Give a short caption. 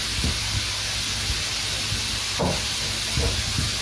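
Steady sizzling hiss of potato fries deep-frying in oil in a karahi, with a few light taps of a metal spoon against a steel pot.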